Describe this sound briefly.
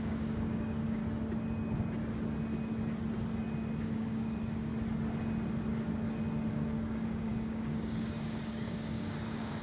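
Machinery of a foundry sand-core-making cell running with a steady hum.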